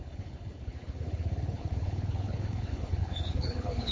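Motorcycle engine running as it rides up the road, its low rumble growing louder about a second in as it approaches.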